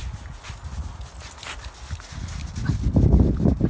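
Footfalls of dogs and people on snow, a run of irregular low thuds that grows louder near the end.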